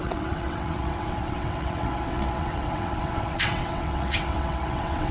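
Steady mechanical hum holding a few constant tones, broken by two short sharp clicks a little after the middle.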